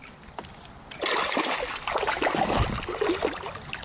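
Hooked bass splashing at the water's surface beside the boat as it is reeled in: a loud splash about a second in, followed by smaller splashes and sloshing.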